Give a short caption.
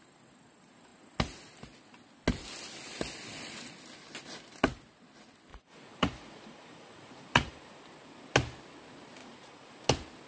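Repeated chopping blows from a hand tool.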